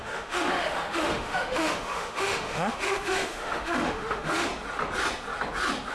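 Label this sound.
hand saw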